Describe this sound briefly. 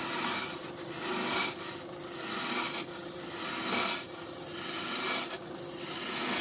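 Hand chisel cutting into a block of wood spinning on a belt-driven electric wood lathe.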